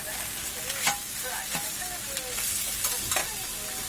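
Meat patty and split sausage sizzling steadily in oil on a flat-top griddle, with a few sharp clicks of metal utensils against the griddle.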